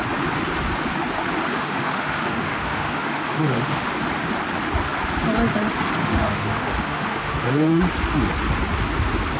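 Shallow creek water running steadily over rocks, an even rushing with no let-up; a voice speaks a few short words in the second half.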